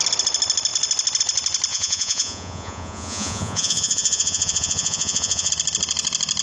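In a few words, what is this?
woodpecker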